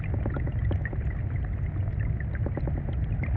Utena, Lithuania, flooded river underwater
hydrophone in flooded river
Utenos apskritis, Lietuva, 13 March 2021